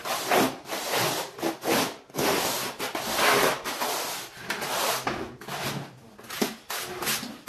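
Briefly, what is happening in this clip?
Steel trowels scraping and spreading cement tile adhesive on a concrete floor, with a notched trowel combing ridges into it. The strokes are repeated, gritty and irregular.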